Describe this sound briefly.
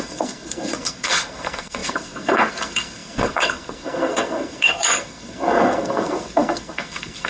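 Objects being handled on a wooden floor: binders and books set down and shifted, paper rustling, and small metal dishes clinking, in a string of irregular knocks and clinks.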